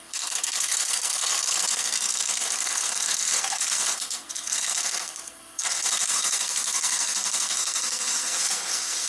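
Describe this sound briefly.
Bowl gouge cutting end-grain cherry on a spinning lathe: a dense hiss of shavings tearing off in long passes.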